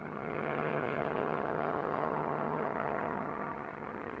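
Bristol Belvedere tandem-rotor helicopter lifting off, its twin Napier Gazelle turbines and two rotors running in a steady, dense noise. It swells over the first second and eases a little near the end.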